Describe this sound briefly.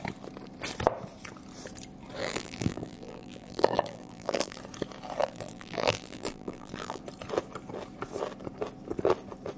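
Close-miked eating of braised beef bone marrow: wet slurping and chewing with many irregular smacking mouth clicks.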